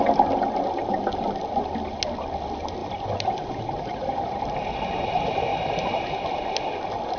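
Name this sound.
scuba bubbles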